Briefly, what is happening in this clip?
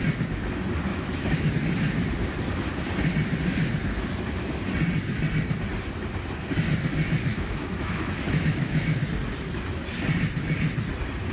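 Freight train's container cars rolling past at speed.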